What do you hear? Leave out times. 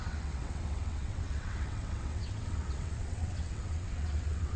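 Outdoor ambience.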